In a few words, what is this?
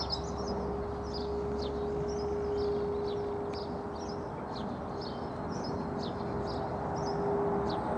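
birds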